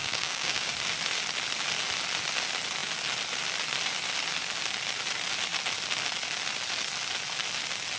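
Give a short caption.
Steady, even hiss of water with faint crackles.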